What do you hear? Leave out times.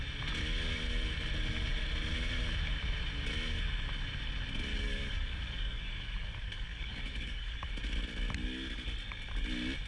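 KTM 300 XC-W's two-stroke single-cylinder engine being ridden hard off-road, its revs rising and falling over and over through throttle changes and shifts, over a constant rush of noise.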